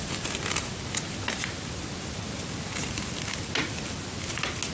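Paper being folded and creased by hand: faint, scattered crinkles and light taps, the sharpest a little before four seconds in.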